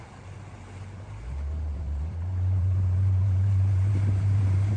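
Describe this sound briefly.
Yamaha 115 outboard motor running at speed with water rushing along the hull, its hum stepping up in pitch now and then.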